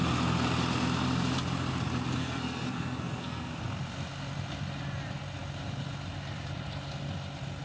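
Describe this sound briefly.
Ferrari Cobram 65 RS compact tractor's engine running steadily under load while its rear slasher mower cuts long dry grass.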